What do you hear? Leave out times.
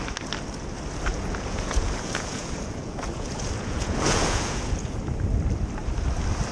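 Wind buffeting a GoPro's microphone over small waves washing and rattling across a pebble beach.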